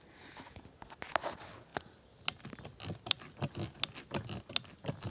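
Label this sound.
pump sprayer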